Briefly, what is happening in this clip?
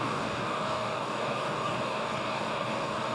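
Truck engines idling.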